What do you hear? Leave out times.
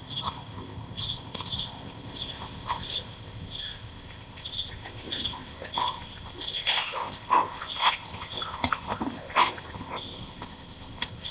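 Insects.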